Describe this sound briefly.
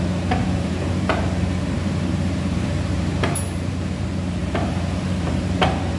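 A steady low hum throughout, with scattered light knocks and taps of a wooden rolling pin on a wooden board as roti dough is rolled out.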